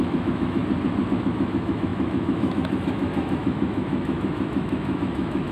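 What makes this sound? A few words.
machine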